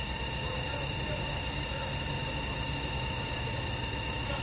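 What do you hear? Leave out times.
A fire engine's diesel engine running steadily.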